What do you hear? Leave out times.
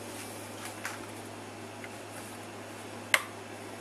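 A steady low hum, with a few sharp light clicks scattered through it.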